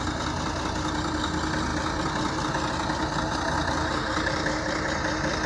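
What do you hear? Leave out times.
Heavy diesel trucks idling steadily, a constant engine drone with one steady tone running through it.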